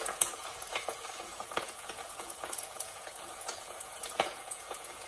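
A small pork meatball deep-frying in a pot of hot oil: a steady sizzle with scattered sharp crackles and pops.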